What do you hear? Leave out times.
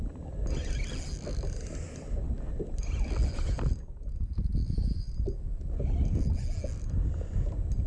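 Steady low wind rumble on the microphone over a spinning reel being cranked as a hooked bass is fought to the boat. A few short, sharper rasping noises stand out from the rumble.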